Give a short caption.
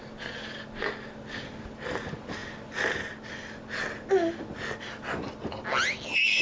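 Baby huffing with quick excited breaths while crawling.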